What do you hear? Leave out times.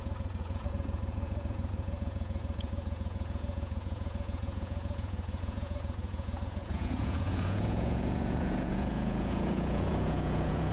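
Gator Tail surface-drive mud motor pushing a jon boat, running steadily at cruising speed.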